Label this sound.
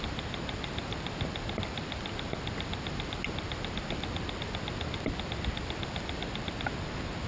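underwater ambience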